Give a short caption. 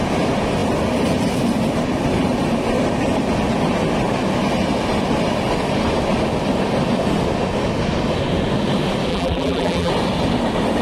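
Rajdhani Express passenger coaches running past at speed, their wheels on the rails making a steady, loud noise.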